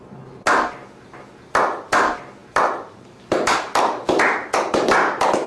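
A slow clap: single hand claps, each ringing briefly, spaced about a second apart at first, then quickening into fuller applause from a few people.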